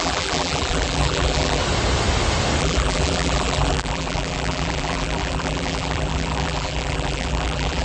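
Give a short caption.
Steady rushing of a large waterfall running high and fast with brown rainwater, with an uneven low rumble underneath.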